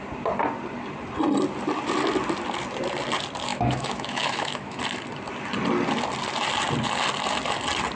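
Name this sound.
plastic wrapper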